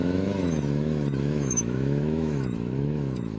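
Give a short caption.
Motorcycle engine held in a slow wheelie.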